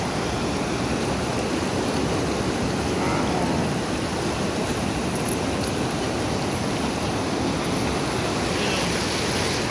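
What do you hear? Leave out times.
Shallow mountain river rushing steadily over boulders and rapids.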